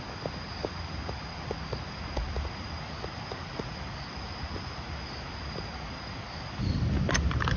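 An insect trilling steadily on one high pitch, with faint scattered ticks. About seven seconds in, handling noise starts and a sharp metal click sounds as a small metal tin is opened, followed by a few lighter clicks.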